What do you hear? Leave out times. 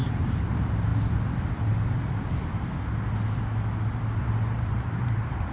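Steady low outdoor background rumble, with no clear event standing out.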